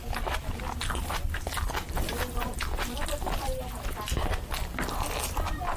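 Close-miked eating sounds of a man eating curry and rice by hand: wet chewing and irregular lip-smacking clicks, with the soft squelch of fingers working the food.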